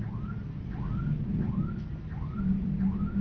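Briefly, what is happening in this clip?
Steady low rumble of a vehicle under way.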